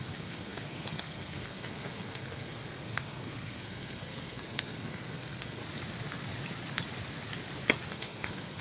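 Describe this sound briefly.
Massed wild honeybees clustered on an open comb, making a steady hiss with scattered light ticks and crackles.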